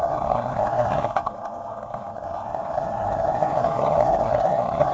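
Motorcycle engine running on the move, dropping off briefly about one and a half seconds in, with a few clicks, then pulling harder again towards the end.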